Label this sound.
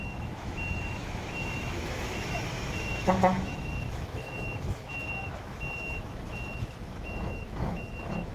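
crane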